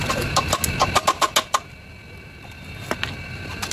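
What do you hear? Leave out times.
A hammer striking metal parts of a stripped-down motorcycle frame and engine.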